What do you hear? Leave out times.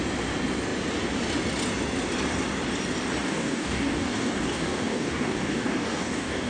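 Class 185 electric locomotive passing close by.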